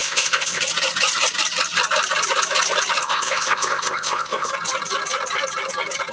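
Wire whisk beating rapidly against a bowl in quick, even strokes, several a second. It is whisking a mustard vinaigrette while oil is poured in slowly to emulsify it.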